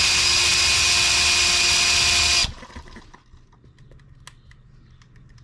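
A cordless drill with a starter attachment spins over a small M18 model engine with a steady high whine. It cuts off suddenly about two and a half seconds in without the engine catching, as the engine is flooded. Faint clicks follow as the engine is handled.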